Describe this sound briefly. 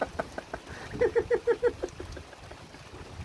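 Several people laughing in runs of quick, rapid pulses.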